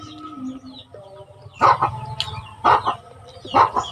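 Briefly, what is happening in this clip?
Close mouth sounds of eating chicken feet: sucking and chewing on the skin and small bones.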